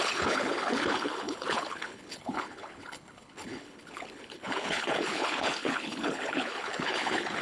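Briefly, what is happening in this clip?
Two Barbado da Terceira dogs wading and splashing through shallow river water.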